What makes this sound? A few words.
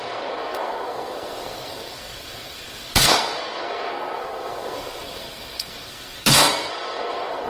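pistol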